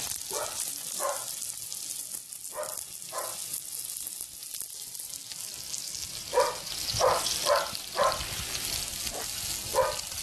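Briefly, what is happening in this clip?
Chicken pieces sizzling on a V-channel Argentine grill grate over a live fire, a steady high hiss. Short barks break in repeatedly, in twos and threes.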